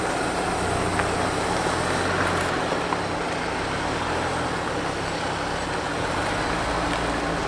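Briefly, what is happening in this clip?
A 2020 Jeep Gladiator Rubicon's 3.6-litre V6 running at a slow crawl as the truck creeps down a steep, rutted descent. The engine note is steady and low, with faint scattered clicks of the tyres working over dirt and rock.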